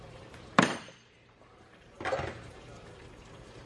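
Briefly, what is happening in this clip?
Metal hand tools and loose parts clinking and knocking against the steel work cart and an aluminium rotary-engine housing.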